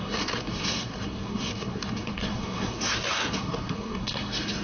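Yu-Gi-Oh trading cards being handled: soft rustles and scrapes of card stock against each other, with a few light clicks and a longer rustle about three seconds in.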